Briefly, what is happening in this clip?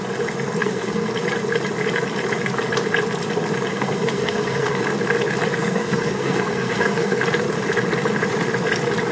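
Stainless steel electric kettle at the boil.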